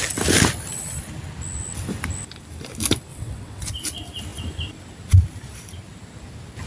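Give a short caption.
Footsteps and rustling in dry leaves and grass.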